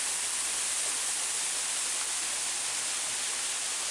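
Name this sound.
waterfall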